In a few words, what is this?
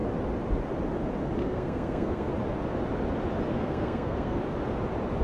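wind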